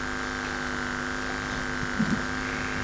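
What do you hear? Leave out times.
Steady electrical mains hum from the sound system.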